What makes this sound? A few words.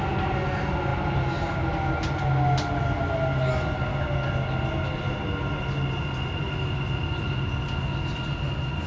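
metro train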